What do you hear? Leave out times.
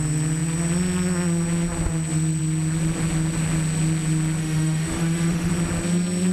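Electric motors and propellers of a home-built mini tricopter in flight, heard from on board as a loud, steady buzz.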